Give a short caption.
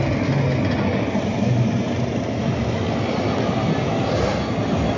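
Small cars of a children's carnival ride rolling and rattling around their track, a steady rumbling clatter.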